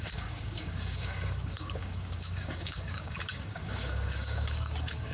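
Close-up eating sounds: people chewing and smacking their lips over soft food, with scattered sharp mouth clicks and a low steady rumble underneath.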